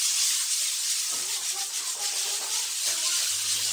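Hand-held pad rubbed back and forth over a red cement floor: a steady, scratchy rubbing noise as the surface is sanded and polished by hand.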